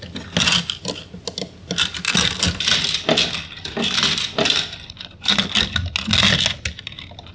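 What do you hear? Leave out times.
LEGO Technic plastic parts (beams, gears, pins and axles) clicking and clattering as they are handled and pushed together: many sharp single clicks.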